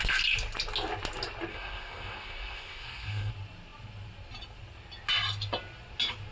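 Puri deep-frying in hot oil in a metal kadai: steady sizzling, with a loud flurry of spattering and metal clatter about half a second in. A perforated steel slotted spoon clinks sharply against the pan twice about five and a half seconds in.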